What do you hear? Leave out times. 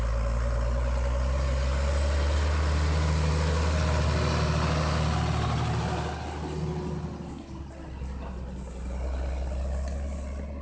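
Ursus 1604 tractor's six-cylinder turbo diesel working at full power as it drives past towing two trailers, loudest as it passes close by.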